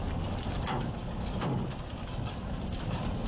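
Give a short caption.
Rain and hail hitting a moving car's roof and windshield, a steady patter dotted with sharp knocks, over the car's road noise. The hail is heavy enough to crack the windshield.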